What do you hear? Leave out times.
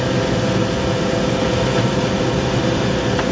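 Cabin noise of a McDonnell Douglas DC-9-51 climbing after takeoff: the steady drone and whine of its rear-mounted Pratt & Whitney JT8D turbofans, heard inside the cabin.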